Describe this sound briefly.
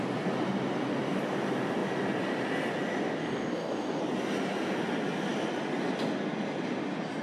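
New York City Subway R142-family train leaving the platform, with a dense steady rumble of the cars.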